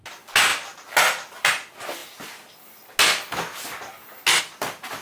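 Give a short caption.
A series of about six hard punch hits from boxing-gloved fists, each sharp with a brief ring-off and irregularly spaced, with a few lighter knocks between them.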